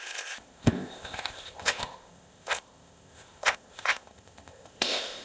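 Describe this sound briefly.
Hands handling a toy figure: a run of sharp clicks and taps from its parts and panel being opened and set down, with two short bursts of rustling.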